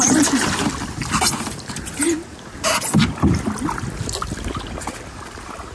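Canoe paddling on calm water: a wooden paddle dipping and pulling through the water in strokes, with splashes and drips off the blade. The strokes are louder in the first half and softer near the end.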